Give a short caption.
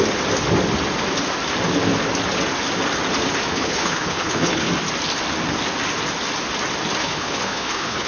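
Steady heavy rain with thunder rumbling.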